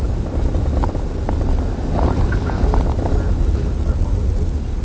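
Car interior driving noise: a steady low rumble of engine and tyres on a rough lane, heard inside the cabin, with a few light knocks between one and three seconds in.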